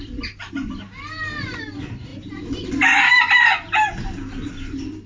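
A rooster crowing once, loud and harsh, a little past halfway, with shorter rising-and-falling calls about one and a half seconds in.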